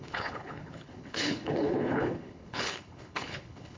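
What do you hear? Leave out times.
Plastic toys and crinkly wrapping being handled: about six short rustling, crinkling bursts.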